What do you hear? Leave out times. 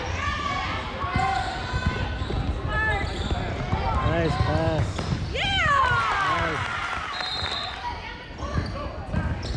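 Youth basketball game in a gym: a basketball bouncing on the court under voices of players and spectators calling and shouting.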